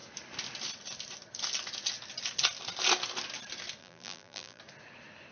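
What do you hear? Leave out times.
Foil wrapper of a 2019 Topps Holiday baseball card pack being torn open and crinkled in the hands.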